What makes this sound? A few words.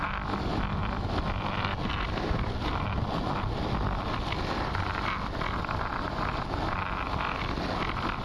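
wind noise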